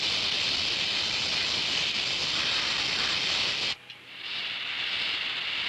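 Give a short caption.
Oxy-acetylene welding torch flame hissing steadily while a fillet weld is run along a steel T-joint, with a couple of faint pops.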